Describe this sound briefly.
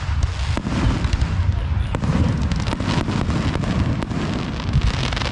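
Aerial firework shells bursting overhead in a continuous string of bangs and crackling.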